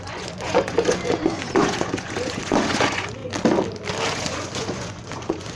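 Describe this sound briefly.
Clear plastic packaging crinkling as a bag of plastic toy food is handled and pulled out of a plastic case.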